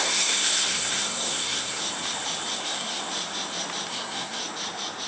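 Compressed air hissing from a standing Intercity train: a sudden loud hiss that slowly fades, pulsing about five times a second.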